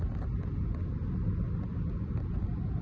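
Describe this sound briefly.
Road and wind noise from a Rivian R1T electric pickup driving with a boat trailer in tow.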